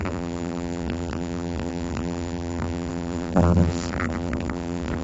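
Steady low electrical mains hum from the church sound system while the preacher's microphone has cut out, with faint ticks. A short, faint voice-like sound comes about three and a half seconds in.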